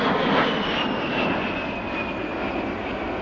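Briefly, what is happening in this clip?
US Air Force A-10 Thunderbolt II's twin TF34 turbofan engines on a loud pass: a broad rushing jet noise with a high whine that falls steadily in pitch as the aircraft goes by.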